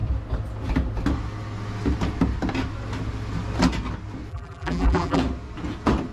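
Irregular knocks and clatter, like tools and parts being handled, over a steady low hum.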